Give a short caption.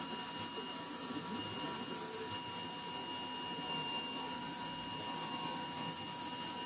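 Ryobi electric pressure washer running steadily, a constant high whine over the hiss of the spray striking concrete.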